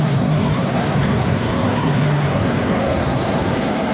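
MAN road tanker truck with trailer driving past on a wet road: a steady diesel engine drone under a constant hiss of tyres on wet tarmac.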